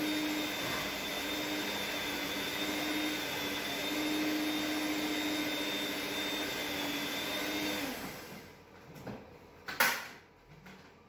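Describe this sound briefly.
Electric hand mixer beating cake batter.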